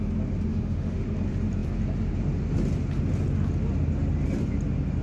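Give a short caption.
Cabin noise inside a moving PAZ-320402-04 city bus: the engine and road noise make a steady low drone.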